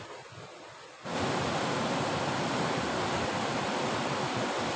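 Sea surf breaking and washing over a rocky shore: a steady rushing hiss that steps up suddenly to a louder level about a second in.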